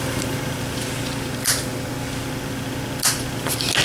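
A pair of scissors being handled and set down on a craft mat: three short, sharp clicks over a faint steady hum.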